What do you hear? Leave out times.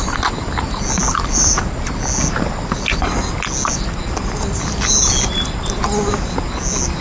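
Close mouth sounds of chewing rice and pork: wet smacks and clicks scattered irregularly.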